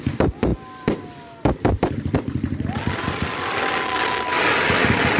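Fireworks display: a rapid string of sharp bangs as shells burst overhead, then, about two and a half seconds in, a loud sustained crackling hiss from a shower of sparks.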